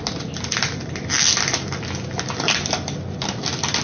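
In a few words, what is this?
foil wrapper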